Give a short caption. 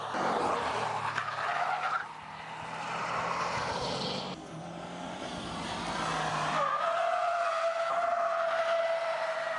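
2015 Subaru WRX STI's turbocharged flat-four engine running hard through a corner, with tyres squealing as the car drifts.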